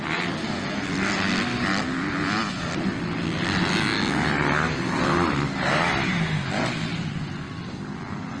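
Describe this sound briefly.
Dirt bike engines revving hard on a motocross track, the pitch climbing and dropping again and again as riders accelerate, shift and back off.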